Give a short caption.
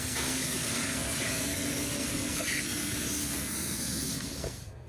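High-pressure water spray hissing steadily from a pressure-washer wand as it blasts dive gear and a plastic dive buoy clean.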